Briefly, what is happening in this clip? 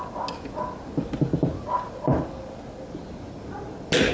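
Igniter of a 4.5 hp Nelson Brothers hit-and-miss engine being tripped by hand with a screwdriver to test it.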